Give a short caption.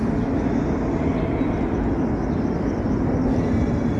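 Road traffic running on the highway bridge overhead: a steady low rumble that swells and eases as vehicles pass, with a few faint clicks.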